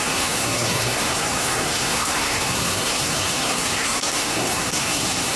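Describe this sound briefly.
Steady rain falling on paving stones: a fine, even hiss of drops.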